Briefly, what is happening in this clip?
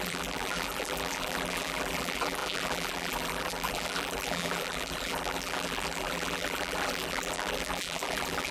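Steady rain falling on broad plant leaves, with many sharp ticks from single drops striking close by.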